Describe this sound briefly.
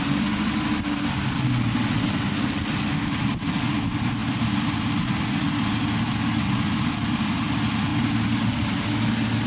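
An old car's carburetted engine with tube exhaust headers, running steadily, heard through a poor camera microphone.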